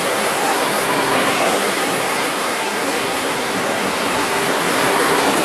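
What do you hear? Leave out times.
Ocean surf breaking and washing over a rocky shore, a steady rush of water.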